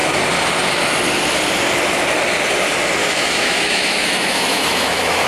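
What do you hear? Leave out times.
Road traffic: cars driving along a snowy highway, a steady rush of tyre noise over a low hum.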